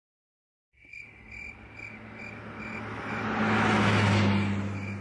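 Crickets chirping in a steady rhythm, about two chirps a second, starting about a second in, while a vehicle passes, swelling to its loudest about four seconds in and then fading.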